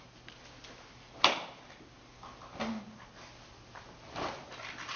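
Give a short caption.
Swishes and snaps of a karate uniform and bare feet striking the mat during a karate kata.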